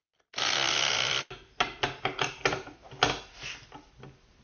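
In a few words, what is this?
impact driver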